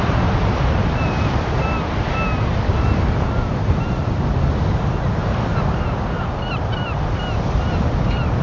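North Sea surf washing up the beach, with wind buffeting the microphone. From about half a second in, short high chirps repeat over it, more of them in the second half.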